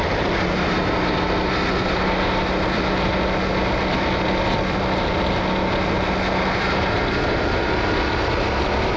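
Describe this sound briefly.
Yamaha Ténéré 700's parallel-twin engine running steadily at highway cruising speed, under heavy wind rush on the bike-mounted camera's microphone.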